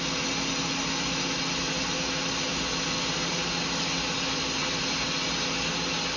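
Large circular sawmill blade ripping lengthwise through a white pine log, running steadily under load, with the sawmill's power unit running underneath.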